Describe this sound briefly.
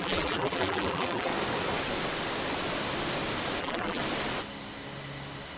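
Steady rush of a stream.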